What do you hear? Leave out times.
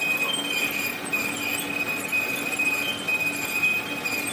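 Automatic horizontal band saw cutting stainless steel bar: a steady high-pitched squeal from the blade in the cut, over the machine's lower running hum.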